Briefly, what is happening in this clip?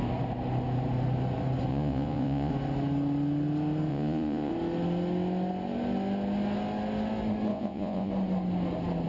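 In-cabin engine of a BMW Compact race car at racing speed, loud and continuous, its pitch falling as it slows for corners and rising again as it accelerates, several times over.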